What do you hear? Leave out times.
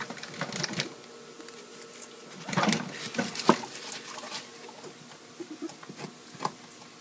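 Guinea pigs chewing carrot.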